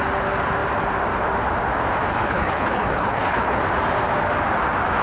Mid-Town Belvedere, Baltimore, MD, USA - Fitzgerald Garage at night
Thursday Night 8:35pm at Fitzgerald's garage
6th floor, very quiet inside the building
the adjacent highway and train station produced vast amount of sound.
Using a TASCAM-DR40.